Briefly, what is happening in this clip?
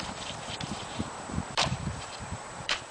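Collins camp hatchet chopping a branch of gnarly old hedge-tree wood laid across a wooden stump: about eight sharp chops at uneven intervals.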